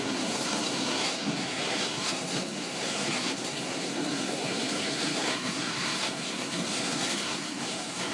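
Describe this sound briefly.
Hardwood sawmill machinery running: a continuous loud mechanical din of conveyors and log-handling and sawing equipment.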